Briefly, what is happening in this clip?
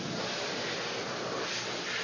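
Self-serve car wash high-pressure wand on spot-free rinse, a steady hissing spray of water hitting a pickup truck's body panels, windows and wheel well. It surges as the stream moves.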